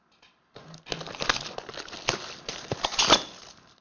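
Plastic shrink-wrap crinkling and tearing as a sealed trading-card hobby box is unwrapped and opened, with many sharp crackles. It starts about a second in.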